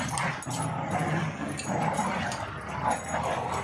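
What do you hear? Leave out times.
A pit bull and a terrier mix growling almost without pause as they pull on a rope toy in tug-of-war play.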